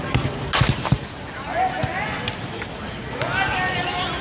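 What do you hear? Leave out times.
A football kicked and bouncing on artificial turf.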